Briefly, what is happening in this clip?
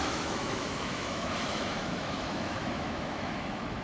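Boeing 737-300's CFM56 turbofan engines on final approach passing low overhead.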